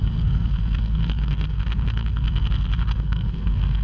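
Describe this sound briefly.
Microlight aircraft's engine and propeller droning steadily, heard from inside the cockpit with the rush of air, during a descent toward the runway.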